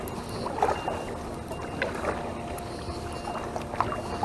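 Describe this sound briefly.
Canoe paddle strokes.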